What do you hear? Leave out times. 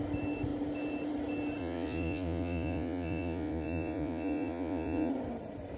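Radio-controlled scale Caterpillar bulldozer working dirt: a steady hum from its drive and hydraulics, with rough track and ground noise.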